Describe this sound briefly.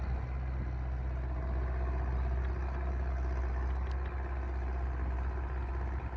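Zetor 6211 tractor's diesel engine running steadily under load while pulling a mounted plough through the soil.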